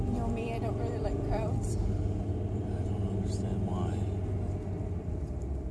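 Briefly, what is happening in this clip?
A car being driven, heard from inside the cabin: a steady low rumble of engine and road noise, with some talking over it.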